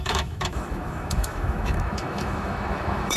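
Metal handling of a 2012 Honda Civic's scissor jack being adjusted against a wooden block: a few light clicks at the start, then one sharp metallic clink near the end.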